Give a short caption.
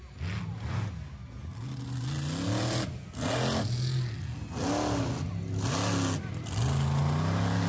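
Monster truck engine revving over and over.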